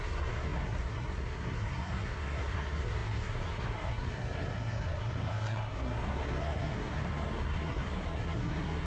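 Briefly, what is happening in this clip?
Engine of a moving road vehicle running steadily under road and wind noise.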